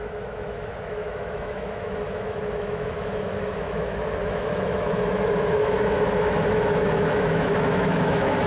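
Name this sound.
train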